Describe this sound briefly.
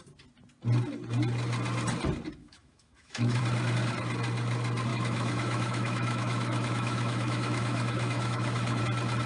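Domestic electric sewing machine stitching a long straight seam through two layers of cotton fabric: two or three short starts.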